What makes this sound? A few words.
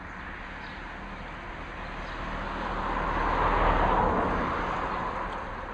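vehicle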